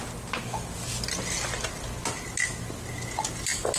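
Sparse, irregular light clicks and taps from spray-paint cans and paper stencils being handled, with no spray hiss.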